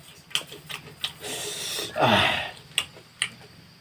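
Crisp crunching and smacking clicks of someone chewing a mouthful of puffed rice (muri) with ghugni. About two seconds in there is a louder breathy rush that ends in a sound sliding down in pitch.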